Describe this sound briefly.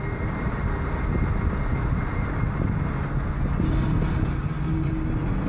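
Car driving along a road: steady rumble of engine and tyres with wind noise, heard from inside the car.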